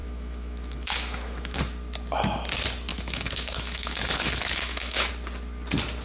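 Paper pull-tab seal strip on an iPhone 12 Pro box being torn away, a crisp crackling tear lasting about three seconds. A single sharp snap comes about a second in, as the tab is first pulled.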